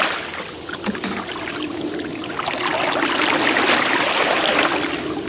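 Canoe paddles swishing and dipping through calm river water, with a sharp knock near the end.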